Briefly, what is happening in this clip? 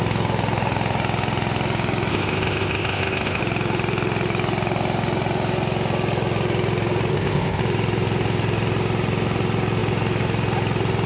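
Small 6.5 hp engine running steadily at an even speed, driving a rice milling machine as it hulls paddy into rice and bran.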